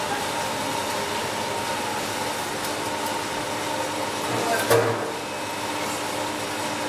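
Steady background hum with a few constant tones, the room noise of a shop's machinery, and a brief louder rumble about four and a half seconds in.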